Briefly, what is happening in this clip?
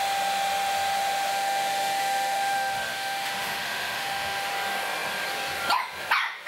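Hair dryer blowing with a steady whir and a held whine.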